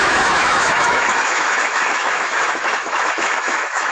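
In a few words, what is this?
applause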